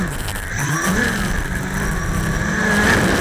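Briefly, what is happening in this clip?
Quadcopter motors and propellers, heard close up from a camera mounted on the airframe: a loud, steady buzzing whine that rises and falls in pitch several times as the throttle changes.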